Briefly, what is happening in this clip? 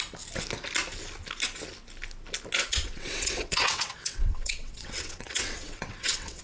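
Close-miked eating of green-skinned orange wedges: wet biting, sucking and chewing of the juicy flesh, with many short sharp clicks throughout.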